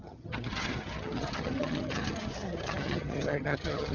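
Domino tiles clattering against each other and the wooden board as they are shuffled: a dense run of small clicks that starts about half a second in and keeps going.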